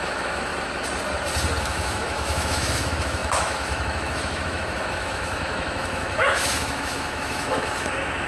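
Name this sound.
bus engine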